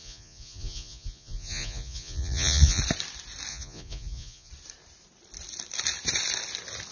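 Dry brush and leaves rustling and crackling in two louder bursts, one about one and a half seconds in and one about five and a half seconds in, with fainter rustling between.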